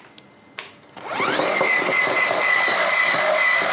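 Immersion blender with a whisk attachment switched on about a second in, its motor spinning up to a steady whine as it whisks an egg into creamed butter and sugar in a tall glass. A few light clicks come before it starts.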